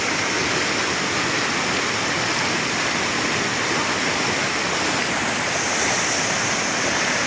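Steady rush of a waterfall pouring into its pool, mixed with water running over the rocks of the shallow stream below it.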